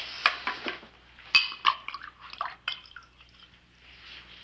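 Clinks and knocks of a whiskey bottle and glass being handled as a drink is poured, one ringing glass clink about one and a half seconds in; quieter for the last second or two.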